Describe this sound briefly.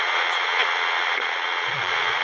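Sony pocket AM radio used as a spirit box, its tuning swept across the AM band.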